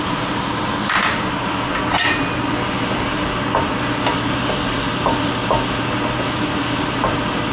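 Sharp metal clinks of a utensil against a stainless steel pan of cooking chicken pieces: a quick double clink, a louder one about two seconds in, then several lighter taps, over a low steady hum.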